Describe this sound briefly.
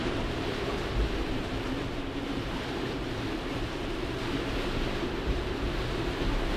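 Storm wind and heavy rain on a sailboat during a squall, a dense steady rush of noise.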